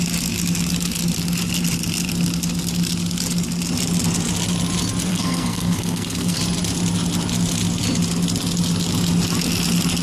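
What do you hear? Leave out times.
Automatic spoon-wrapping machine running: a steady motor hum under continuous fine clicking and rattling of its mechanism.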